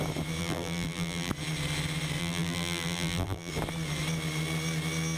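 A V-tail tricopter's brushless electric motors and propellers running in flight, heard close up from its onboard camera: a steady hum of several tones with a high whine on top. The sound briefly drops and stutters about three seconds in.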